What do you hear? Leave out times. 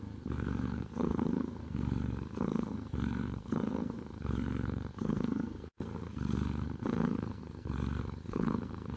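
Tabby cat purring close up.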